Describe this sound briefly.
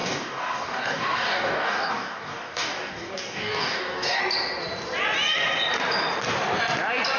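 Basketball game sounds in a large echoing gymnasium: indistinct voices of players and spectators calling out throughout, with the ball bouncing on the hardwood court and many short sharp knocks.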